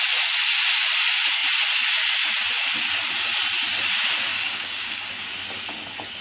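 Freshly added grated tomato sizzling in hot oil in a kadhai, a dense hiss that fades gradually over the last few seconds as it is stirred with a spatula, with one short tap near the end.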